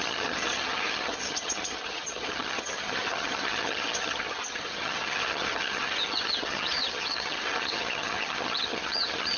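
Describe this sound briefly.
Orange-headed thrush singing a long run of quick whistled and chirping notes that slide up and down, over a steady hiss of rain.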